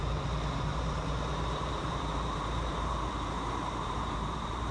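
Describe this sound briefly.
Train at a station platform.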